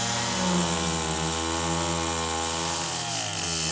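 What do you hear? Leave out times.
Chainsaw running at high revs, cutting through a large elm trunk.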